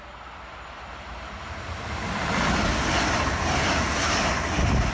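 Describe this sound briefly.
Deutsche Bahn ICE high-speed train passing close by at speed.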